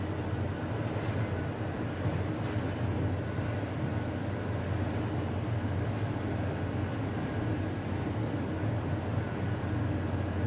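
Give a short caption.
Steady drone of running machinery with a strong low hum, unchanging throughout.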